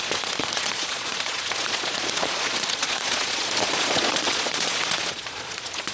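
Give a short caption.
Steady rain pattering.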